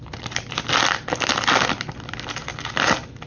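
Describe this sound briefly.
Foil wrapper of a trading card pack being torn open and crinkled by hand.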